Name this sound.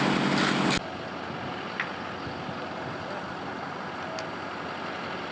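truck engine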